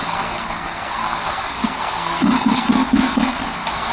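A person eating by hand, with quiet room tone and then a quick run of about six short, low mouth sounds a little past halfway.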